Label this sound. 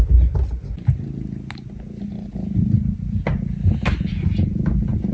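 cat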